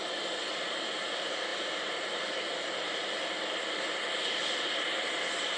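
Steady, unbroken hiss of steam escaping from an LNER V2 class steam locomotive, with no exhaust beats.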